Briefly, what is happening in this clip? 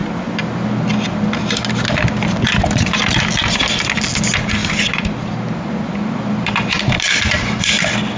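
Die-cast metal toy cars clinking and clattering against one another as they are picked up and shifted in a pile, in irregular runs of knocks and scrapes.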